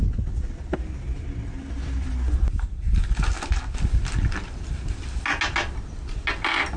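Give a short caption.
Screws and hard plastic parts being handled and fitted: scattered sharp clicks, light metallic clinks and knocks, coming in small clusters.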